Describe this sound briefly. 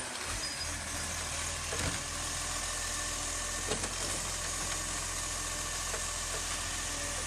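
Garbage truck diesel engines running and driving past, with the engine pitch rising and falling as they pull away and occasional knocks.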